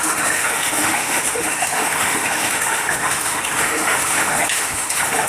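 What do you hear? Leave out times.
Heavy rain falling on a tin roof and pouring off its edge in a stream, a steady even hiss with scattered sharp drip ticks.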